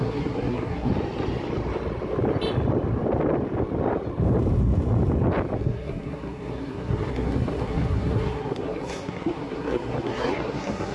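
Wind buffeting the microphone over the steady noise of a moving vehicle on the road, with stronger gusts a few seconds in.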